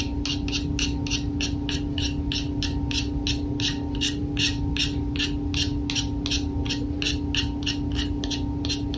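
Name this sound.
pastel scraping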